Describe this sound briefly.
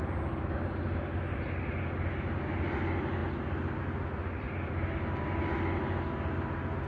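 Diesel locomotive engine running with a steady low drone.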